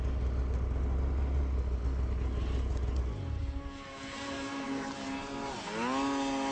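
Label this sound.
snowmobile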